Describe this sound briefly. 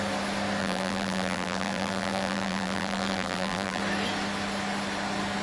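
Steel mill machinery noise.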